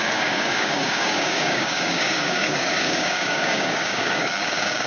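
A pack of small motorcycle engines running together on the start line, a loud, steady mix of overlapping engine noise.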